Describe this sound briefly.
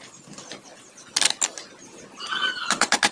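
Hand carving of a wooden spoon blank with a chisel: scattered light clicks and knocks of steel on wood.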